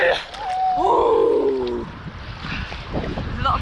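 A woman's voice making drawn-out, wordless exclamations for the first two seconds, then seawater sloshing and lapping close to the microphone, with a low rumble of wind on the microphone.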